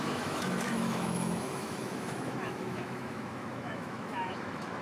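Steady roadside traffic noise with faint background voices, and a few sharp metallic clicks about half a second in from steel serving pots and lids being handled.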